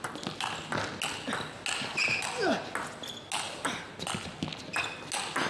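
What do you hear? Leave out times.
Table tennis ball clicking sharply off bats and table in a quick, uneven rally.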